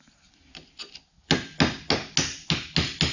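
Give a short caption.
Hammer blows on a 1997 Jeep Wrangler TJ front driveshaft, beating out its rear universal joint.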